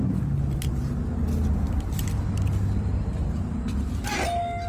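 A car engine running at idle, a steady low hum. About four seconds in there is a short noise as a glass shop door is pulled open.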